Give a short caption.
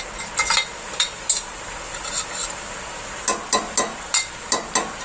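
A metal ladle clinking and scraping against the inside of a metal cooking pot while chicken is stirred in frying ghee, over a faint steady sizzle.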